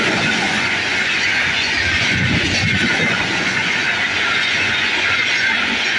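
Red Indian Railways passenger coaches passing at speed: a steady rush of steel wheels on the rails, with heavy thumps as wheelsets cross the rail joints. It fades near the end as the tail of the train moves away.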